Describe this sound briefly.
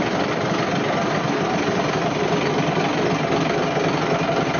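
Diesel shunting locomotive's engine running with a knocking clatter as the locomotive rolls slowly past close by, growing steadily louder as it nears.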